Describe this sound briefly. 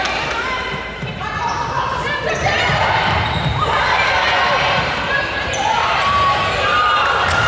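Indoor volleyball rallies: repeated slaps of the ball being dug, set and hit, with players calling and shouting between contacts, echoing in a gymnasium.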